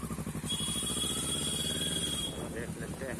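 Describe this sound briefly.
Kawasaki Ninja 650R's parallel-twin engine running at low speed through traffic.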